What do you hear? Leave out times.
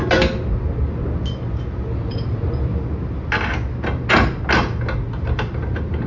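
Metal clinks and knocks of loose bolts and a hand wrench being handled and set against a steel suspension knuckle, in a few scattered clusters over a steady low hum.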